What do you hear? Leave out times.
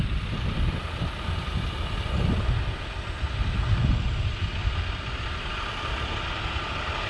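A large road vehicle growing steadily louder as it draws near.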